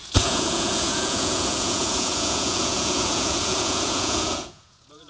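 Hot-air balloon's twin propane burner firing one steady blast of about four seconds during hot inflation, starting suddenly about half a second in and cutting off sharply.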